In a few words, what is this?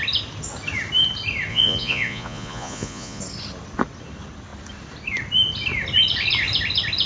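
bird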